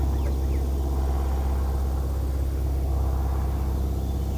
Grass Lake Sanctuary - Nature Trail sounds
Sitting on a bench on the
"red" nature trail...an airplane joins the animal sounds...
Manchester, Michigan USA